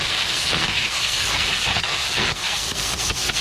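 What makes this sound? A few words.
welding arc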